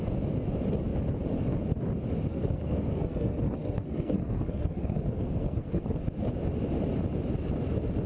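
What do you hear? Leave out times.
Wind buffeting the microphone of a camera on a moving motorcycle, a loud steady low rumble, with the motorcycle running underneath it.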